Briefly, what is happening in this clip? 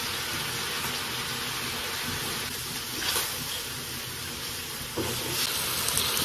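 Cured pig head and shepherd's purse sizzling in a wok over a wood fire.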